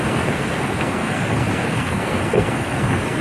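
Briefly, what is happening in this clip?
Steady rush of white water from the cascades of Aliwagwag Falls.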